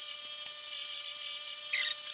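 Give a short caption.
Bench grinder running with a faint steady hum while bolts are pressed against its spinning wheel in short, scratchy bursts, cleaning the hardware.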